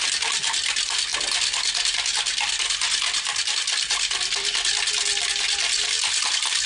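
Ice rattling inside a stainless steel cocktail shaker that is shaken fast and without a pause, chilling and mixing the drink.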